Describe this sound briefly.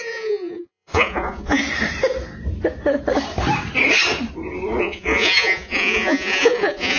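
A golden retriever makes a short vocal call that slides down in pitch. After a cut, a busy stretch of animal noises and voices over a low rumble.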